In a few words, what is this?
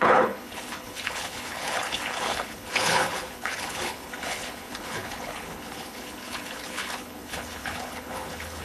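pepper mill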